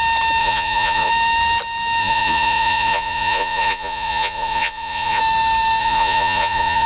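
A pig drinking from a garden hose's thin water jet: wet smacking and slurping clicks. Under them runs a steady high whistle, which slides up briefly and stops near the end.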